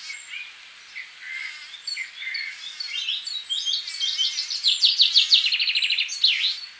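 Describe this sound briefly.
A songbird singing outdoors.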